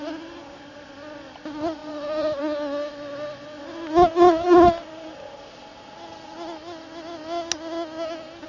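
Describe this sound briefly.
Mosquitoes whining around the microphone.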